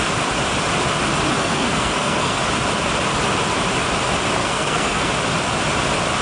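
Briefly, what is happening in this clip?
Small woodland waterfall: two cascades of a brook splashing over mossy rocks into a shallow pool, a steady, even rush of falling water.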